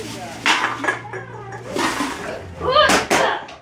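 Crushed aluminum cans clattering together and a plastic bag rustling as the cans are handled and bagged. There is a sharp clatter about a second in and more near the end, along with a brief voice.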